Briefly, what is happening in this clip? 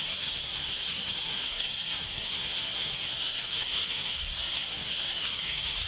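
Hurricane wind and rain: a steady hiss of rain, with gusts of wind buffeting the microphone in uneven low rumbles.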